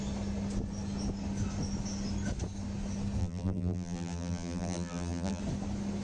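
Mandavi Express passenger train running along the track, heard from on board: a steady rumble with a constant low hum and a few sharp knocks from the wheels and couplings.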